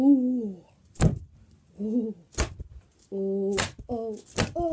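A stretchy rubber toy snapping sharply four times, about once a second, between a child's wordless hums, some rising and falling and some held.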